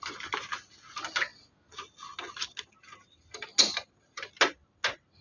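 Sheets of paper rustling and sliding into the plastic paper tray of a Brother DCP-1510 laser printer, with short plastic clicks and taps as the tray and its cover are handled. The sharpest click comes about three and a half seconds in, as the cover is set over the paper.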